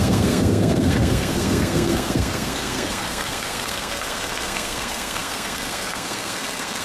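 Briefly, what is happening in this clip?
Thunderstorm recording of rolling thunder over rain.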